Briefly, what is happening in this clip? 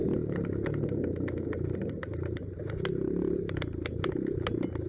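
1982 Honda XR200R's single-cylinder four-stroke engine revving up and down as the dirt bike is ridden over rough trail, with frequent sharp clatter and knocks from the bike jolting over the ground.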